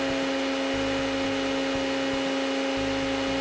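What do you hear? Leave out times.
Panasonic 775 upright vacuum cleaner running steadily.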